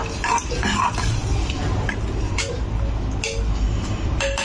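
A metal spoon scraping and knocking against the inside of a pressure cooker pot as rice, peas and water are stirred, with a quick run of ringing metallic clinks near the end.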